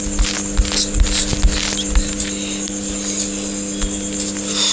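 Five low thumps in quick succession, about half a second apart, over a steady low hum. A smaller thump follows a little later, and a short soft hiss comes near the end. The thumps are handling noise from the phone that is recording as the page is scrolled and zoomed.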